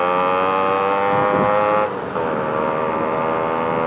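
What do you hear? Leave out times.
Yamaha RX two-stroke motorcycle engine pulling under throttle on the move.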